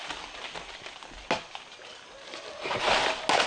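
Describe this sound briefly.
Hand work on wood.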